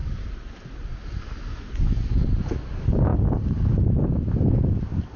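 Wind buffeting the camera microphone, a low uneven rumble that gusts louder about halfway through.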